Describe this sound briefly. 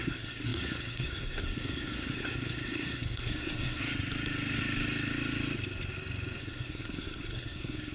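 Yamaha Moto-4 225 ATV's single-cylinder four-stroke engine running under way over rough ground, its pitch and level rising and falling with the throttle. A few sharp knocks come through it.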